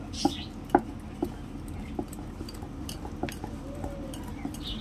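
Wire whisk stirring thick chocolate batter in a glass bowl, with light, irregular clinks of the wires against the glass.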